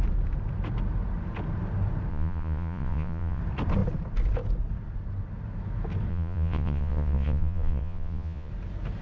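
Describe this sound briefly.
Car driving on a wet road, heard from inside the cabin: a steady low road rumble.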